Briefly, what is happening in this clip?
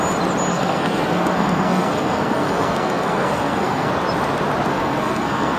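Steady, even rush of distant road traffic.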